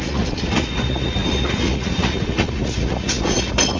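Passenger train running on the rails: a steady rumble with scattered sharp wheel clacks over rail joints and points, several close together near the end.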